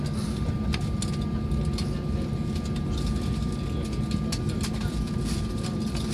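Airbus A320 cabin noise while taxiing on the engines at idle: a steady low rumble with a thin constant tone above it. A few short sharp clicks are scattered through it.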